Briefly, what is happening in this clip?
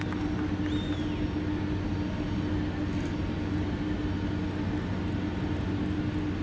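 Steady mechanical drone with a constant hum, from the parked Airbus A300-600ST Beluga and the ground equipment at its open nose, with a few faint ticks.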